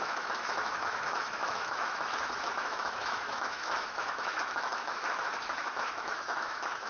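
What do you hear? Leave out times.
Audience applauding.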